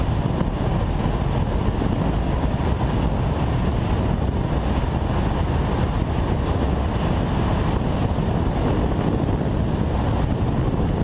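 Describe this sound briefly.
Steady rush of wind and road noise from a Kawasaki ZZR 1400 motorcycle being ridden at speed, with heavy low wind buffeting on the microphone and no clear engine note standing out.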